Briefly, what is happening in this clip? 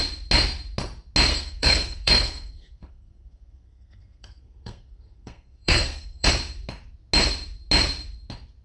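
Hammer striking a steel rod on a steel block to shape a tire lever.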